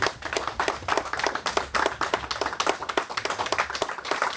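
People applauding: many hands clapping in a dense, steady patter.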